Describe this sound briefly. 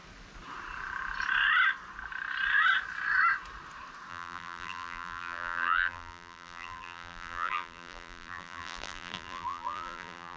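A few loud, short rising animal calls.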